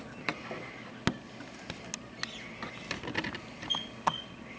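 A flock of plumed whistling ducks giving short, shrill whistles and squeaky twittering calls, scattered through with sharp clicks. A loud sudden knock comes about a third of half a second in.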